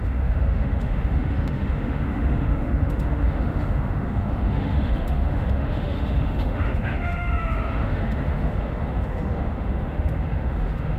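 A rooster crows once, a single drawn-out call of about two seconds starting around six seconds in, over a steady low rumble.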